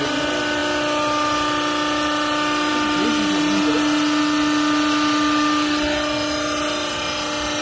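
Hydraulic power unit of a vertical clothing baler running: a steady mechanical hum with a whine, easing slightly about six seconds in.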